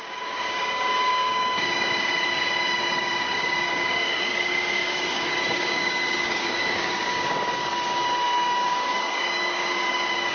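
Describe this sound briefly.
Inside an HH-60 Pave Hawk helicopter's cabin, the helicopter's steady high whine.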